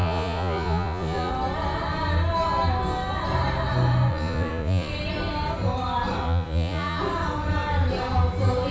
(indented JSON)
{
  "title": "中正區黎明里, Taipei City - Puja",
  "date": "2014-02-28 15:43:00",
  "description": "Puja\nPlease turn up the volume a little\nBinaural recordings, Sony PCM D100 + Soundman OKM II",
  "latitude": "25.04",
  "longitude": "121.51",
  "timezone": "Asia/Taipei"
}